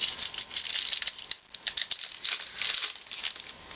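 Foil wrapper of a baseball card pack crinkling and tearing as it is opened by hand: a quick run of crackles with a brief lull about one and a half seconds in.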